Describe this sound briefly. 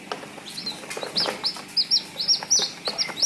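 A brood of newly hatched Orpington chicks peeping without a break.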